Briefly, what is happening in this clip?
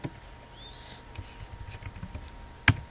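Laptop keyboard keys clicking as a terminal command is typed: a quick cluster of keystrokes.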